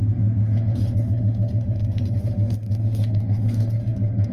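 A loud, steady low-pitched drone from the old car, with faint light scuffs over it.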